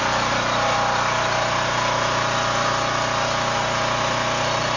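An engine running steadily at idle: a constant, unchanging hum with an even rushing noise over it.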